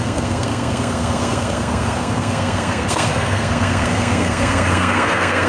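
Steady low hum with a single sharp click about two and a half seconds in, then a rustling noise that grows louder over the last two seconds.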